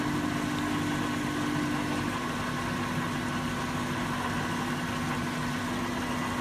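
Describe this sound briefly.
SORALUCE Soramill SL 4000 3-axis CNC milling machine running a cut: a steady whine from the spindle and drives over a noisy cutting hiss.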